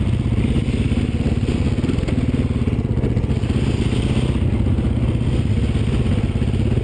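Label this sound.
motorcycle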